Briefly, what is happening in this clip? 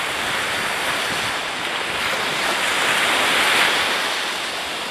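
Ocean surf with wind.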